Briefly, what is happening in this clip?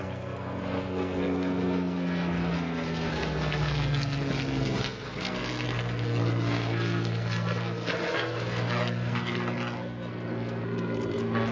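Avro Lancaster's four Rolls-Royce Merlin piston engines droning in a low flypast.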